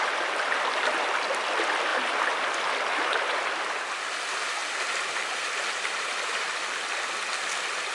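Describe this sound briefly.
Shallow river water rushing and babbling over stones and debris in a steady noise.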